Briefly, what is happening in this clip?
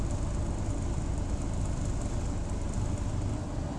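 Mercedes-Benz O405G articulated bus heard from inside the cabin: the diesel engine runs steadily.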